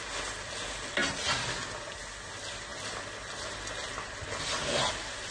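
Wooden spatula stirring and turning stir-fried noodles in a nonstick frying pan, with a faint sizzle of the frying food and a few knocks of the spatula against the pan, the sharpest about a second in.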